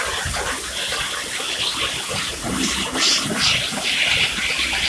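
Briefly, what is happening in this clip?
Pressure washer lance jetting water onto woven olive-press mats, a steady spraying and splattering as the jet washes the mats clean.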